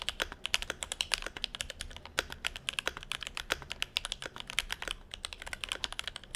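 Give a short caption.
Fast continuous typing on a Glorious GMMK Pro mechanical keyboard with lubed, filmed Gateron Black Ink V2 linear switches and ABS Cherry-profile keycaps: a dense stream of keystrokes.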